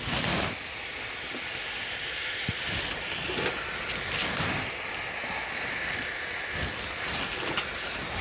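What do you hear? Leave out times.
Cut potato and aubergine pieces dropped by the handful into hot masala in an iron kadhai, setting off a steady sizzle, with a few soft thumps as the handfuls land.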